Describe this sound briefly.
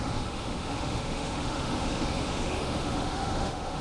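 Steady engine and road noise inside a moving bus, with a low hum and a few faint clicks or rattles.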